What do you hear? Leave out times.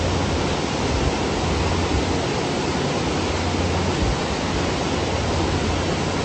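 Steady rush of Big Spring's outflow, a fast spring-fed stream running over rocks, with a low wind rumble on the microphone that swells and fades.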